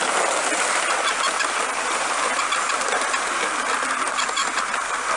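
Gauge 1 live-steam model of a Bulleid Pacific locomotive and its coaches running round the track: a steady hiss and rumble of the moving train with a few sharp, irregular clicks.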